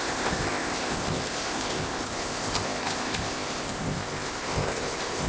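Heavy tropical-storm rain beating steadily on a car's windshield and roof, heard from inside the car, with a low rumble underneath.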